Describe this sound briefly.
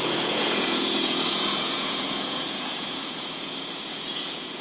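Passing road vehicles.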